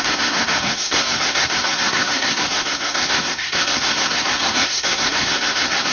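Spirit box (ghost box) sweeping through radio frequencies: continuous static chopped into a rapid, even pulse, with a few brief breaks, played back so that spirit voices can be listened for in it.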